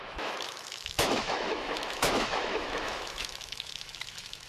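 Two rifle shots about a second apart, fired into truck fuel tanks. Each is a sharp crack with a long echoing tail.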